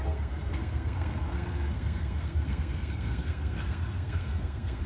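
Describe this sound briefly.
Freight train of hopper cars rolling past with a steady wheel rumble and clatter, while a diesel locomotive's multi-note air horn sounds.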